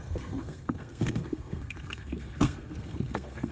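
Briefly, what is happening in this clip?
Water sloshing and lapping against the side of a rigid inflatable boat, with scattered sharp knocks and bumps.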